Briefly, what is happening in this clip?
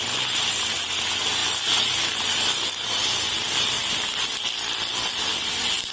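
Four-stroke backpack brush cutter with a nylon-line trimmer head running steadily under load, cutting grass, with a high whine from the spinning line.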